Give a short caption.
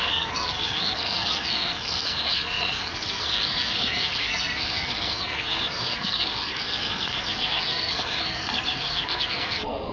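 Dense chorus of many small songbirds chirping and trilling.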